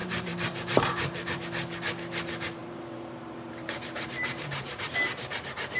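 Peeled cassava being grated by hand on a stainless steel box grater: quick, even rasping strokes that pause for about a second near the middle, then resume.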